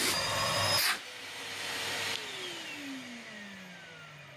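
Numatic Henry HVR160 vacuum cleaner running, then switched off about half a second in, its motor winding down with a falling whine. A single sharp click comes partway through the run-down.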